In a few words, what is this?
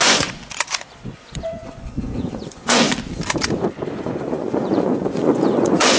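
gunshot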